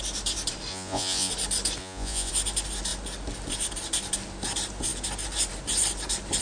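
Marker pen writing on paper: a run of short, irregular scratchy strokes as words are handwritten, over a low steady hum.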